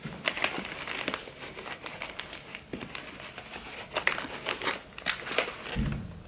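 Suitcase being packed by hand: clear plastic pouches crinkling and rustling as a sneaker and other items are pushed into place, with many small handling clicks and a low thump near the end.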